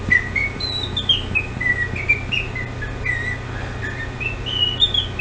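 A faint run of short, high whistled notes that step down and back up in pitch, over a low steady hum.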